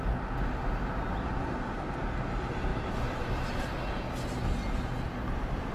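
Steady rumble of road and engine noise inside a moving car.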